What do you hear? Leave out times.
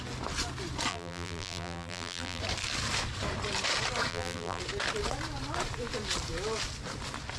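Indistinct background voices talking, with scattered short scuffs and clicks over them.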